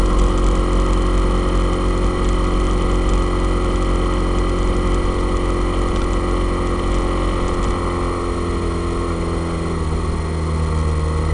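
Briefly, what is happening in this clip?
Motorcycle engine running on the move, with a steady low rumble.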